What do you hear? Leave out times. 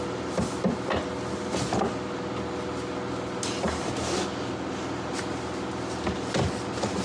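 Books being handled and set down on wooden bookshelves.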